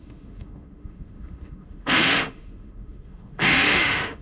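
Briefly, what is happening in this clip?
Electric anchor windlass hauling in anchor chain in short runs over a low, steady boat-engine rumble.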